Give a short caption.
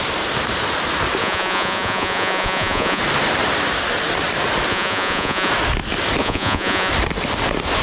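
Waterfall: steady rushing of falling water, with a few short crackles on the microphone.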